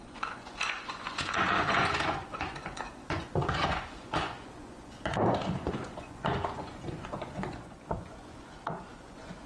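Wooden spoon scraping and knocking in a copper saucepan as frozen strawberries are added to the hot rhubarb and sugar syrup: an irregular series of short clicks, knocks and scrapes, busiest in the first half.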